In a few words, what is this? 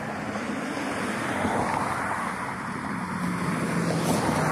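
road traffic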